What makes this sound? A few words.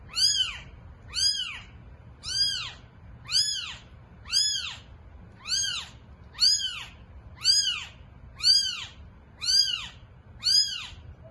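kitten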